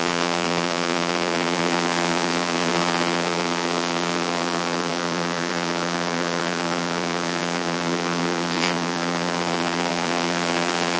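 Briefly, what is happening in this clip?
Mountain trout stream rushing.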